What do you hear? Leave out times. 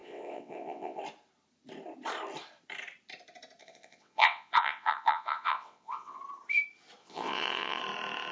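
Solo beatboxing.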